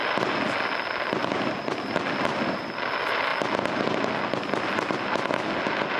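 Fireworks display going off in rapid succession: a dense, continuous crackle of many small bursts with no pause.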